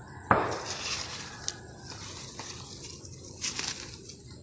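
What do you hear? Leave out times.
Leaves and stems rustling and crackling in several short bursts as a hand pushes through dense plants.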